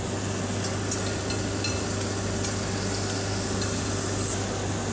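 Oil-marinated chicken breast sizzling on the hot grates of a char grill, with a steady hiss and a few scattered pops and crackles. A steady low hum runs underneath.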